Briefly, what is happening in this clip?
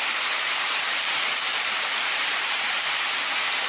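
Steady rushing of a river, with faint, scattered clicks as a small knife cuts wild greens into a plastic bowl, in small clusters several times.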